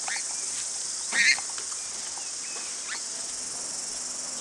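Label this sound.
cicada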